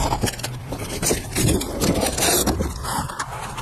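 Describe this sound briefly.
Cardboard packaging scraping and rustling as a large solar panel is handled and lifted out of its flat box, with irregular short scrapes and knocks.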